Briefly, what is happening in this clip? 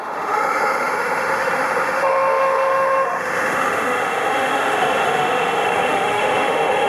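Radio-controlled construction models.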